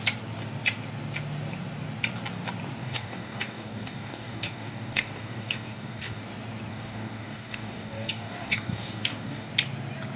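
Crisp clicks and crunches of someone chewing crunchy, cornstarch-coated fried tofu, about two a second and uneven, over a faint low hum.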